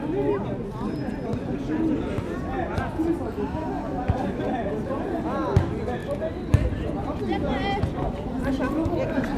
Montmartre, Paris, France - Place des Abbesses
Place des Abbesses, Paris.
Sounds from the street: groups of tourists passing by and a group of young adults and kids playing football. Bell sounds from the Église Saint-Jean-de-Montmartre.